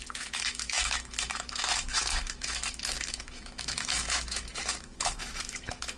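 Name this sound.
card pack wrapper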